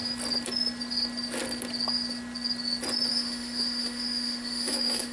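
A cricket chirping in a steady high-pitched trill, over a low steady hum, with a few sharp clicks about one to two seconds apart.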